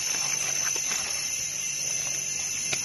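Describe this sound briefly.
Insects shrilling in a steady, unbroken high-pitched drone, with a few faint ticks and rustles.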